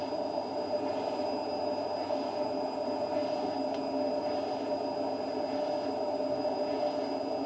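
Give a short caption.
Indesit IWD71251S washing machine running steadily on its service test cycle: a continuous rumble with a steady hum.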